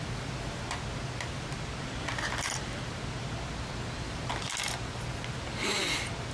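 Small sharp clicks and taps of a dismantled compact camera's plastic and metal parts being handled, with a cluster of clicks about two and a half seconds in and the loudest click about four and a half seconds in, then a brief scraping rub near the end.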